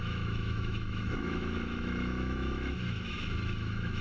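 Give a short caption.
Vehicle engine running under way, its pitch rising and falling in steps as it changes gear and speed, over steady wind and road noise.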